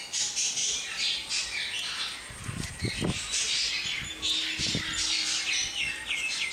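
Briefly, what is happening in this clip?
Small birds chirping and twittering in the background in quick repeated notes.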